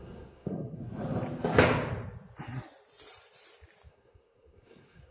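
Rusty steel electrical switchgear cabinet being handled: metal scraping and rattling with one loud clank about one and a half seconds in, as a compartment door on the cabinet is pulled open.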